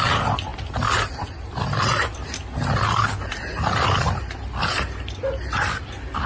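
Dog playing with a plastic snow shovel in the snow: rough, noisy sounds about once a second, from the dog's growling and huffing and the shovel scraping over the snow.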